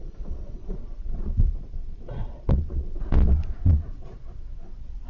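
Three heavy thumps close to the microphone, a little over a second apart about two and a half seconds in, over a low rumbling of handling noise.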